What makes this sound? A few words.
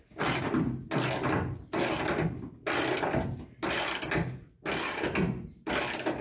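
ratchet wrench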